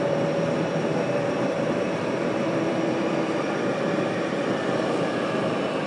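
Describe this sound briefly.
Running sound inside a motor car of a JR Kyushu 303 series electric train: steady wheel-and-rail noise and traction-motor hum, with faint whine tones from its Hitachi IGBT VVVF inverter drifting slowly lower in pitch.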